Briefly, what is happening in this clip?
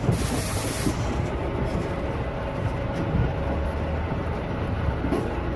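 Livestock truck running close by: a steady low mechanical rumble with a few faint knocks.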